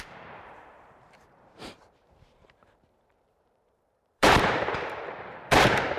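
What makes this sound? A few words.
shotgun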